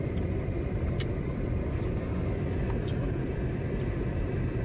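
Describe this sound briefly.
Car driving along an unpaved dirt track, heard from inside the cabin: a steady low rumble of engine and tyres on the rough surface, with a few light clicks scattered through it.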